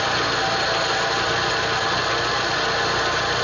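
Peugeot 406 petrol engine idling with a steady grinding from the air-conditioning compressor's pulley bearing, heard while the AC is switched off: the bearing is worn, and the noise stops once the compressor is engaged.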